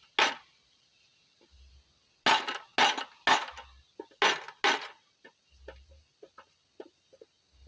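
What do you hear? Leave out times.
Hammer blows on the metal handlebar of a Quick E85 hand tractor, straightening a bend it took when the tractor rolled over. About fifteen sharp metallic knocks at irregular spacing, some in quick pairs or threes.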